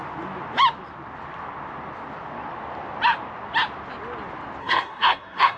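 Six short, sharp animal calls over a steady background hiss: one about a second in, a pair a little after three seconds, and three in quick succession about five seconds in.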